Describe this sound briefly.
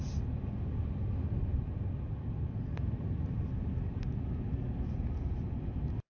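Steady low rumble of road and engine noise inside a moving car's cabin.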